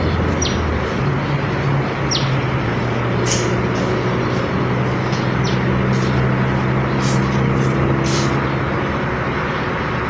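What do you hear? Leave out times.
An engine runs steadily with a low hum whose pitch shifts a little now and then. Short, high bird chirps come through at intervals.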